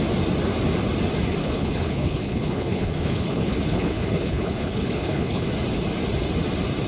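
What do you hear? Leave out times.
Sea waves breaking and washing up a sandy beach: a steady rushing noise of surf, heavy in low rumble.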